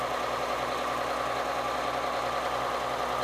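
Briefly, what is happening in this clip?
Marine Detroit Diesel engine running steadily in the engine room, just started after its transmission safety switch was bypassed with a jumper wire, a sign that the switch or its corroded contacts kept it from starting.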